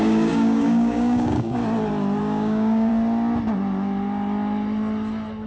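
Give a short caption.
Racing car engine running at high revs, its pitch rising and falling with throttle and gear changes.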